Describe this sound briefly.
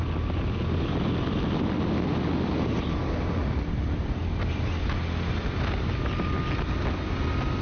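Rental kart engine running under load, heard from the onboard camera with wind rumbling on the microphone; its pitch rises and falls with speed.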